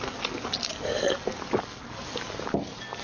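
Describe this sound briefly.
Close-miked eating sounds: many sharp clicks, crunches and wet smacks of a person biting, tearing and chewing glazed spare rib meat.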